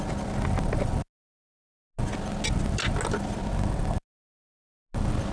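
Pen-like tool scraping and clicking on aluminium foil as the foil is pressed down and scored, with scattered short clicks and a louder cluster of scrapes about halfway through, over a steady low hum. The sound comes in stretches of about two seconds, each cut off into dead silence.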